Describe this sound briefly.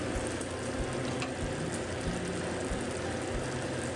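Caramelised pork ribs sizzling and bubbling in a clay pot in a thick sauce, a steady dense crackle with small irregular pops.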